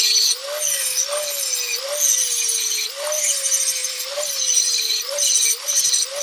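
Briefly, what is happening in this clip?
Angle grinder with an abrasive disc grinding steel, taking down the punched staking marks on a lower ball joint's large retaining nut so the nut can be unscrewed.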